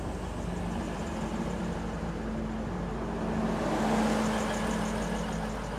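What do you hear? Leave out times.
NSW TrainLink diesel railcar pulling into the platform and passing close by.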